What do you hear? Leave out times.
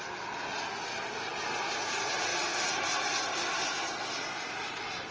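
Engines of a large radio-controlled model de Havilland Comet 4 airliner flying past overhead: a steady rushing engine noise with a thin high whine on top.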